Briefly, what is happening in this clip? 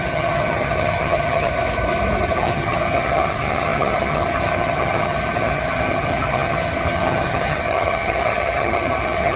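Electric blender motor running steadily while whirling juice, a continuous drone with a held tone.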